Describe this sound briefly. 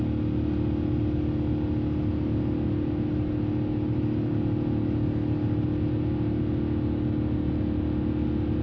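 Rolls-Royce Trent XWB turbofan engines of an Airbus A350-900 heard from inside the cabin during the climb after takeoff: a steady drone with a strong constant hum over the rush of air.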